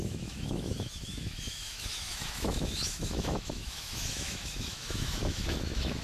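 1/8-scale electric off-road buggies racing on a dirt track: faint motor whines rise and fall over a heavy, uneven low rumble.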